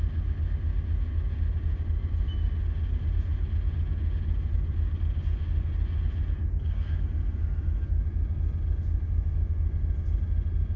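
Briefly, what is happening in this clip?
Steady low rumble of the ship's engine and machinery on the bridge, with a fine, even pulsing and a faint steady hum of equipment above it.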